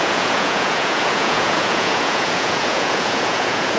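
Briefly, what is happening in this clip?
Sea surf washing in over a rocky shore: a steady rush of waves.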